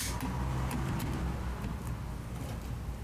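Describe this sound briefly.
Hand tool clicking against the metal retaining clip and plastic housing of a washing machine's water pump as the clip is pried off.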